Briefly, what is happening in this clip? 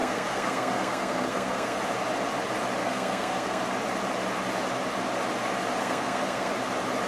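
Electric room fan running steadily: a constant noise with a faint hum in it.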